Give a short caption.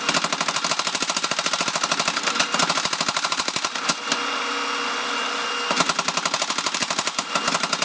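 Power hammer pounding a red-hot steel bar in rapid, continuous blows while the tong reins are drawn out.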